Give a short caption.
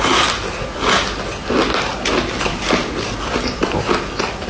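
Close-up crunching as frosty pink ice chunks are bitten and chewed. A dense run of small crackles continues throughout.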